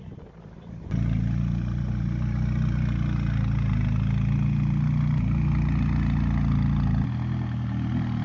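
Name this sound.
car engine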